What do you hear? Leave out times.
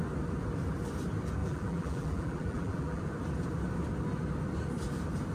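Steady cabin noise of an Airbus A321 airliner in flight: an unbroken low engine and airflow noise, with a few faint light clicks early on.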